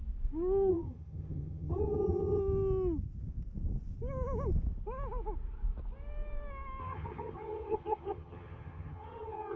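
A snowboarder whooping 'woo' over and over, in rising-and-falling calls with one long held note about two and a half seconds in. A steady low rush of wind on the helmet camera and the board sliding on snow runs underneath.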